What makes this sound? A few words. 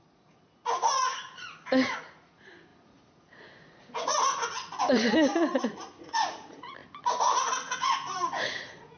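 baby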